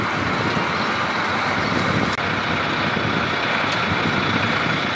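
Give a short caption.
Old bus engine running steadily at idle, a continuous low rumble with a broad hiss over it.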